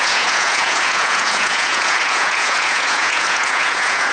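Audience applauding steadily: many pairs of hands clapping together.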